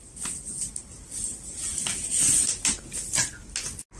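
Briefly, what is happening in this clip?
Brown paper food bag crinkling and rustling in short, irregular bursts as it is handled.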